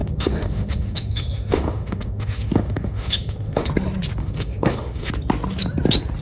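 Tennis rally on a hard court: sharp pops of the ball off the strings and off the court, about one to two a second, the loudest about one and a half seconds in. Between the hits come footsteps and short high shoe squeaks on the court surface.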